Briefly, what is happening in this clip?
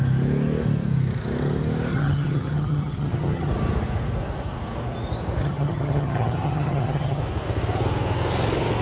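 Motorcycle engine of a tricycle (motorcycle with sidecar) running steadily while riding along a street.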